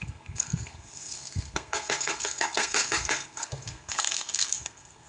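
A small plastic bag of rhinestone drills being handled over a plastic tray: crinkling plastic and light clicks, faint at first and densest about one and a half to three seconds in.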